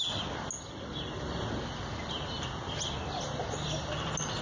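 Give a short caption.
Caged jilguero finch singing.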